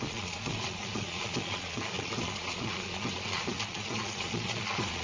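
Oats boiling in water in a pan: faint, irregular soft bubbling pops over a low hiss.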